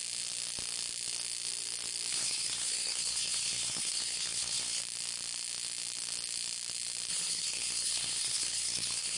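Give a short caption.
TIG welding arc on 3 mm aluminium sheet: a steady buzzing hum under a hiss, with faint crackle, the arc running without a break as a seam is welded through.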